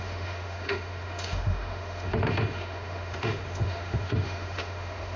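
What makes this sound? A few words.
taps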